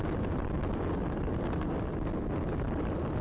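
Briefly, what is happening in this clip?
Steady wind rumble on the microphone of a camera mounted on a moving road bike, from riding along at speed in a group.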